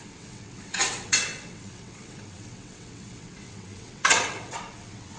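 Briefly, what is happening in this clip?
Kitchenware being handled: a string of sharp clinks and knocks of utensils against dishes or pots.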